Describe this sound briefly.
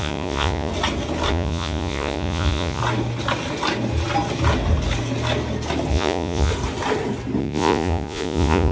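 A cow being milked by hand.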